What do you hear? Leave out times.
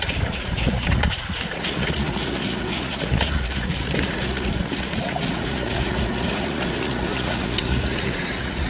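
Wind buffeting the microphone on a small boat on choppy water, a steady low rumble with a few sharp clicks.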